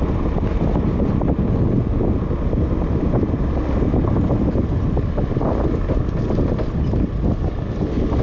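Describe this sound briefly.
Small motorcycle running along a rough dirt road, its engine and tyre noise mixed with wind buffeting the microphone and occasional knocks from bumps.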